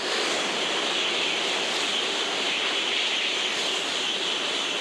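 Shinkansen bullet train running through at speed on the track beside the platform: a loud, steady rushing noise with a hissing high edge. It swells quickly at the start and holds as the cars pass.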